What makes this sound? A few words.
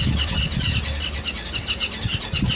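chirping animal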